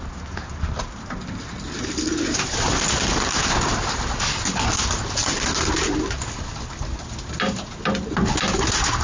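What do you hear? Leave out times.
Domestic pigeons cooing repeatedly, with scattered short sharp clicks and flutters among them.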